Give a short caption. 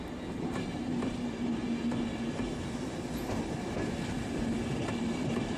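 Irish Rail Enterprise passenger train rolling slowly past on arrival, its wheels clicking over rail joints and pointwork, under a steady low hum.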